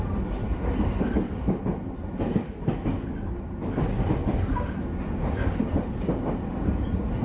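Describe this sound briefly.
Interior running noise of a JR East E217 series electric multiple unit motor car with Mitsubishi IGBT-VVVF drive, moving at speed: a steady rumble of wheels and bogies, with the wheels clacking over rail joints.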